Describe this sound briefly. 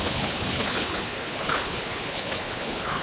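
Steady rush of wind and sea water.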